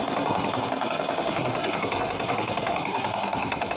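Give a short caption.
Kamco power tiller's single-cylinder diesel engine running steadily under load with a rapid, even firing beat, its rotary tines churning dry soil.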